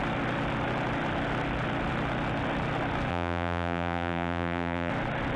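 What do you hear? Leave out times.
Fanagoria ultralight trike's engine and pusher propeller running steadily in flight: a loud, even drone with no change in pitch.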